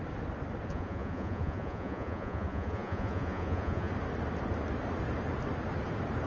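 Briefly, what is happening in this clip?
Heavy rain pouring steadily during a thunderstorm, a dense rushing noise with a deep low rumble underneath and a few faint drip ticks.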